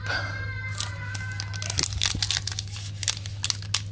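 Plastic foil wrapper of a Donruss basketball trading-card pack crinkling in quick, irregular crackles as it is handled and torn open, over a steady low hum.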